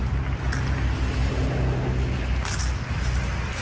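Steady low drone of highway traffic, with one short tick about two and a half seconds in.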